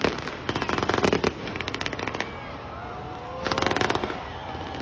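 Aerial fireworks bursting and crackling in rapid volleys of sharp pops over a continuous low rumble. The crackle is densest in the first second and a half and comes again in a strong burst about four seconds in.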